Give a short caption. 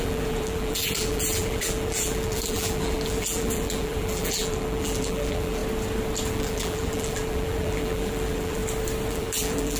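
Sharp, scattered cracks and clicks of steamed mud crab shells and claws being broken apart by hand while eating, over a steady low hum.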